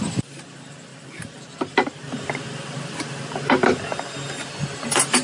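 Scattered light clicks and knocks of a steel square and a wooden board being handled on a wooden workbench, loudest around the middle and again near the end, over a faint low hum.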